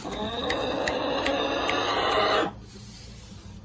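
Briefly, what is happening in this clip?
Chickens clucking.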